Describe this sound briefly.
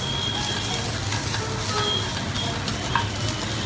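Ginger, garlic and green chilli sizzling steadily in a little hot oil in a non-stick pan, stirred with a wooden spatula that scrapes and taps against the pan now and then. A steady low hum runs underneath.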